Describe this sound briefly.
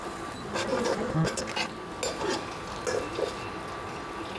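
Paratha frying in oil in a black iron wok: a steady sizzle.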